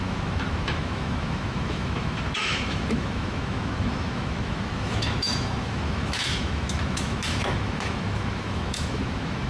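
Scattered metal clinks and knocks of suspension parts and hand tools being fitted into a wheel well, over a steady shop background hiss. The loudest knock comes about two and a half seconds in, and a run of quicker clinks follows in the second half.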